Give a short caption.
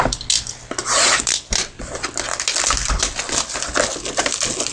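Trading-card pack wrappers torn open and crinkled, with cardboard boxes and cards handled and knocked on a desk.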